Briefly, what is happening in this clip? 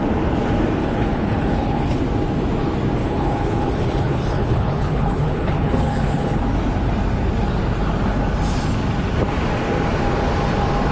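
Steady cabin rumble of a Boeing 737-800 taxiing, with a faint engine whine.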